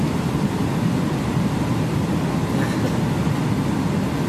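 Steady low roar of airliner cabin noise in flight: jet engine and airflow noise heard from inside the passenger cabin.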